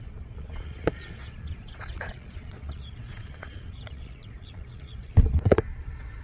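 Outdoor ambience with a low steady rumble and birds chirping faintly, then a quick cluster of loud thumps about five and a half seconds in.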